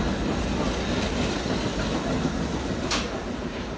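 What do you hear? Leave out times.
MTA R68-series subway train pulling out of the station, a steady rumble of wheels on rail that fades slowly as it moves away.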